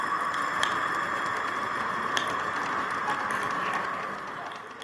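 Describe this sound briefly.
G-gauge model locomotive pulling a log train along the track, a steady mechanical whine of its drive, with faint clicks from the wheels over the rails.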